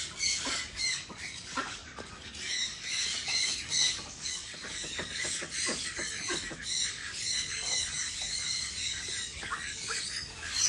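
A small flock of Cayuga ducks quacking repeatedly on a pond, with water splashing as one bathes.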